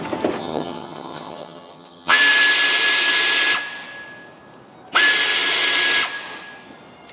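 Pneumatic ratchet run twice, for about a second and a half and then about a second. Each time it spins up at once to a steady high whine over a rush of exhaust air, undoing bolts in the engine bay. A few light knocks of tool handling come before it.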